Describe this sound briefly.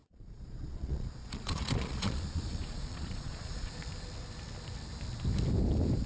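Wind rumbling on the microphone of a camera riding along on a bicycle, mixed with tyre and road noise.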